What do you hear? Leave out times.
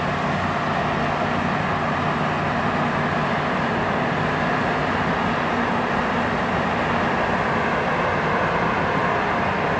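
Claas Tucano 320 combine harvester running steadily while harvesting rapeseed.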